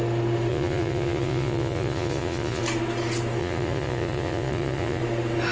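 A steady mechanical hum throughout: a low drone with a steady higher tone over it, and two faint clicks about halfway through.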